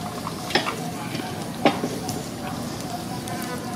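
A macaque biting and chewing a green fruit, with two sharp clicks, about one and two seconds in, over a faint steady buzz.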